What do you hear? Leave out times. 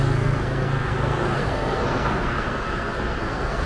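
Roadside traffic: vehicles passing one after another.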